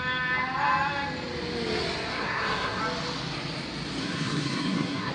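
Steady low rumble of a car's cabin, with a voice in the background.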